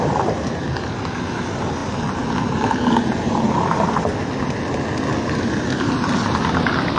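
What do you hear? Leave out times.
Road traffic on a city street: cars driving past in a steady rush of noise that swells and eases as vehicles go by.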